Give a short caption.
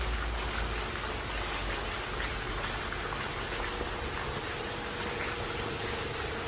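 Wind buffeting the microphone: an uneven low rumble over a steady hiss of outdoor noise.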